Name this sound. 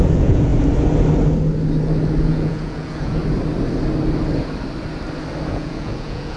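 machine hum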